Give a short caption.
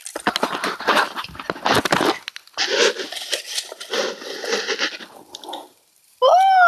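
Close handling and rustling on the tablet's microphone, with many sharp clicks, mixed with a girl's whispering.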